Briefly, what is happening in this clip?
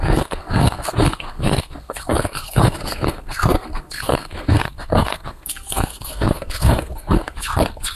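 A person chewing and crunching hard ice close to a clip-on microphone.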